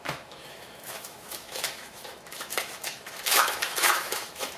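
A hockey card pack being opened and its cards handled: scattered small clicks and rustles of the wrapper and cards, with a louder crinkling rustle about three and a half seconds in.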